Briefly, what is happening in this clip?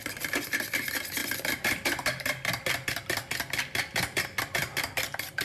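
Raw eggs being beaten with a fork in a plastic bowl.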